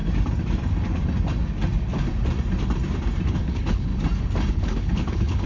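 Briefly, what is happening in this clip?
Freight train of coal hoppers and coal gondolas rolling past close by: a steady heavy rumble of wheels and trucks on the rails, with continual clicking as the wheels cross rail joints.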